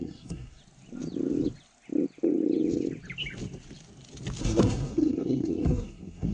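Birds calling: a low note about a second long, repeated several times, with faint high chirps in between.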